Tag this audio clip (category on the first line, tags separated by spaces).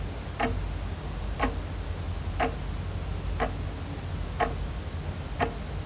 Sound effects > Objects / House appliances
ambience clock clockwork ticking tick-tock tic-tac time timepiece wall-clock